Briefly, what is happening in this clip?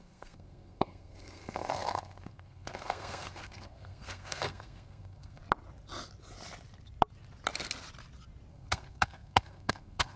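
Food being prepared by hand: scattered rustling and handling.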